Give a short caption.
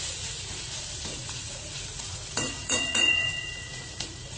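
A spatula stirring and scraping grated bottle gourd in a metal kadai while it fries with a steady sizzle.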